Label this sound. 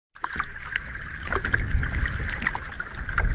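ocean waves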